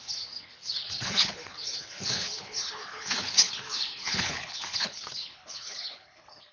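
Woven bamboo basket rustling, creaking and scraping on bare dirt as baby monkeys clamber on it and rock it, in four or five louder rustling bursts with dull knocks, dying down near the end.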